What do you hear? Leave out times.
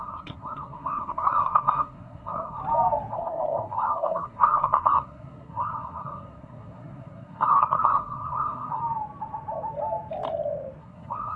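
Zebra dove (perkutut) cooing.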